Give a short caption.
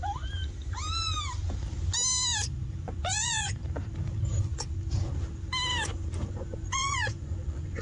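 Very young Maine Coon kittens mewing.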